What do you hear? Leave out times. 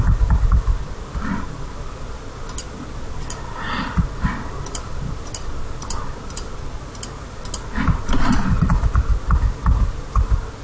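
Computer keyboard and mouse clicking: irregular, scattered keystrokes and button clicks.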